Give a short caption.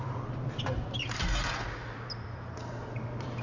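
Ball hockey play: a steady low hum with scattered knocks and clacks of sticks and the plastic ball.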